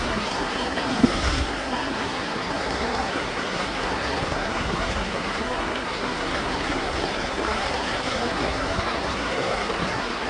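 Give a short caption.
Shallow stream rushing steadily over stones.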